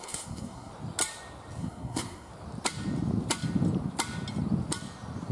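Cold Steel Special Forces shovel chopping firewood: six sharp blows, about one every two-thirds of a second, starting over half a second in.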